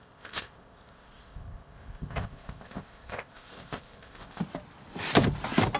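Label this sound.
handling noise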